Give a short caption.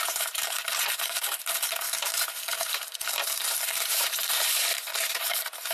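A parcel's packaging being opened by hand.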